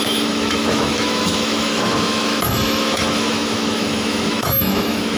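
Forging work on a steel anvil: a few separate sharp metallic blows of a hand hammer and the workpiece, the loudest about two and a half and four and a half seconds in, over a steady hum.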